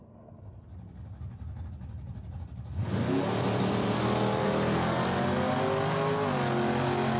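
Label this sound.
drag car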